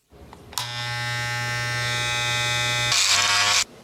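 Electric hair clippers click on and run with a steady buzz. Near the end they get louder and rougher for under a second as they cut into hair, then stop abruptly.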